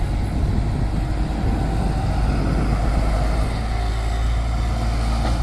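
Diesel engine of a Tata Hitachi EX200LC crawler excavator running steadily while the machine digs soil, a dense low rumble.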